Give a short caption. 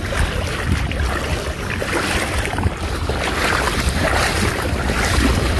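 Splashing steps of people wading through shallow water.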